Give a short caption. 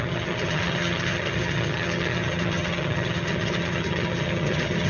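Steady mechanical hum holding a few constant tones, unchanging throughout.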